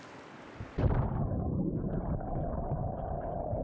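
The hissing spray of a big splash settling on the surface of a river pool. About a second in it cuts to a muffled, rumbling underwater sound of bubbles and water moving around a swimmer, heard from below the surface.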